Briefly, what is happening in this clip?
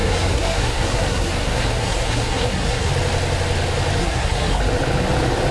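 Piper Archer II's four-cylinder Lycoming O-360 engine and propeller droning, heard from inside the cockpit on final approach. The drone shifts in pitch a few times, over a steady hiss of air and rain rushing past the airframe.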